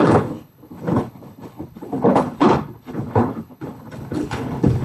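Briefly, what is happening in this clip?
Irregular knocks, clacks and scrapes of white particleboard furniture panels being handled and fitted together by hand.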